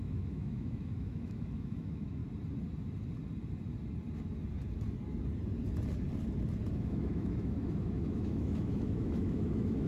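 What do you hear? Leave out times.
Boeing 737-700 landing, heard from the cabin over the wing.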